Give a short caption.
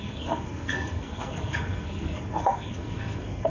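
Chickens clucking.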